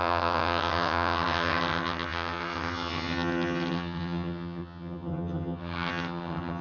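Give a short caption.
Rally cars driving flat out on a closed stage, engines revving hard through the gears, the pitch climbing with each acceleration, dropping at the shifts and braking, and rising again as the next car approaches.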